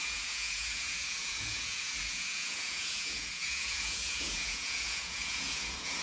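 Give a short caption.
Aerosol spray can hissing: two short squirts.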